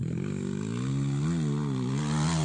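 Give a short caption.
Dirt bike engines on a motocross track.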